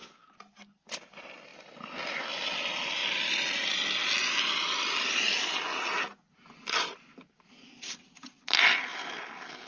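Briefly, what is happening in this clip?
Spray foam gun on a can of expanding foam hissing as it dispenses foam into gaps in the wall framing.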